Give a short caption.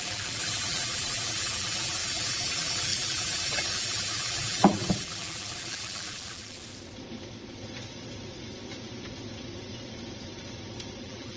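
Marinated chicken strips sizzling in a frying pan.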